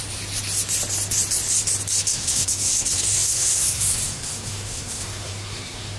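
Soft, rapid rubbing and brushing of bare hands close to a binaural microphone. It comes as a dense run of short, hissing strokes that fades out about five seconds in.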